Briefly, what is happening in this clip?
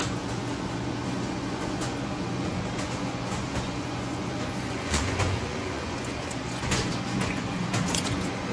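Steady low hum of restaurant back-room equipment, with close-up chewing and the rustle and crinkle of a paper food wrapper as a tortilla-wrapped item is handled.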